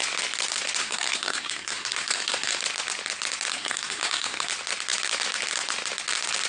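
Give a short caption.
Weco Color Engine firework fountain burning: a faint hiss.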